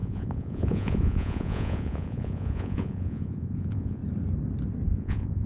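Wind buffeting the microphone on a fishing kayak, a steady low rumble, with a few faint creaks and sharp clicks, the loudest about three and a half and five seconds in.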